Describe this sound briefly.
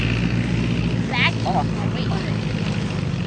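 A steady low engine drone runs throughout.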